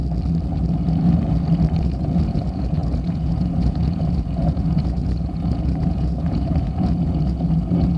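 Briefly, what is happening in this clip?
Bicycle riding over a dirt and gravel trail, heard through a handlebar-mounted camera: a steady rumble of tyres and frame vibration with a constant low hum.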